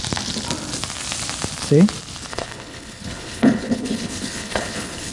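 A halibut fillet frying in foaming butter with fresh thyme in a stainless steel pan, sizzling and crackling steadily. A sharp click comes about three and a half seconds in.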